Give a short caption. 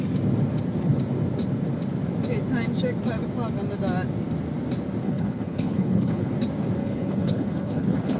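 Steady low road and engine rumble of a moving car, heard from inside the cabin, with a few brief faint voices now and then.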